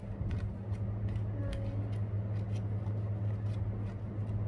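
Scissors snipping through paper, many short cuts at an uneven pace, over a steady low hum.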